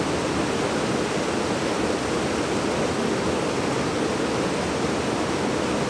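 Creek water rushing steadily over a boulder cascade into a pool, an even, unbroken noise.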